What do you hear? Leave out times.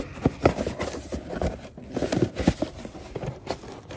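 A cardboard parts box being opened by hand and the part unpacked: irregular knocks, rustles and clicks of cardboard and packaging.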